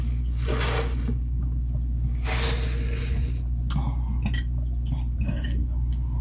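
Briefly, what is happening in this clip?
Soft mouth sounds of chewing and breathing.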